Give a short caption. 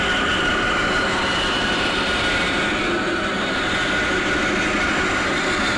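Ridgid power tool motor running steadily, with a few sharp clicks.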